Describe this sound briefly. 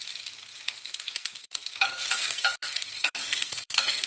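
Sliced onion sizzling in hot oil in a stainless steel pot, stirred with a spatula that scrapes and clicks against the pot, with several sharp clicks in a cluster late on.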